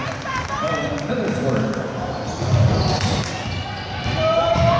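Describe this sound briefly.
Basketball bouncing on a hardwood gym floor during play, with players' and spectators' voices echoing in the gym.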